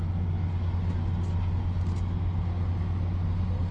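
Standing diesel passenger train idling: a steady low drone. A few light clicks sound over it.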